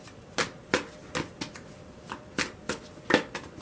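A deck of tarot cards being shuffled by hand: a string of irregular short clicks and taps, about three a second, as small packets of cards are lifted and dropped back onto the deck.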